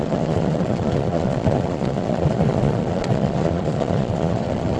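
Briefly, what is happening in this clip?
Rain falling on a ute's roof and windscreen, heard from inside the cab as a steady hiss.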